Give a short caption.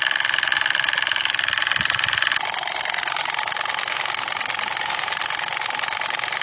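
Small motor of a miniature diesel water pump model running steadily with a fixed whine.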